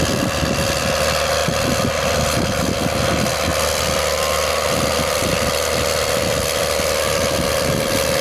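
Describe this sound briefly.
New Holland tractor's diesel engine running steadily under load as it pulls a maize planter, with a steady whine sitting over the engine hum.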